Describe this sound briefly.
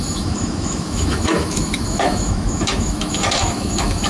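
Scattered light clicks and clinks of hand tools on metal as the valve clearances on a riding mower's engine are adjusted and checked, over a steady chirring of crickets.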